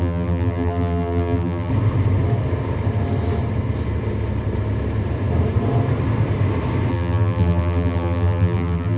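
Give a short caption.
Cummins ISL9 diesel engine of a 2011 NABI 416.15 transit bus, heard from inside the cabin, running steadily.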